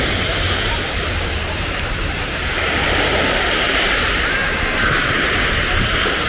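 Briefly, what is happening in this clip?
Waves washing onto a sandy beach in a steady wash of surf, with wind buffeting the microphone.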